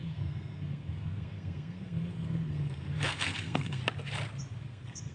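Rustling and light clattering as a wooden bird cage is handled and its cloth cover pulled off, loudest a little past halfway, over a low engine drone. A couple of short, high bird chirps come near the end.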